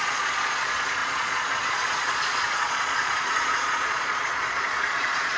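Model freight train rolling past on layout track: a steady running noise of the cars' wheels on the rails, with a light rattle.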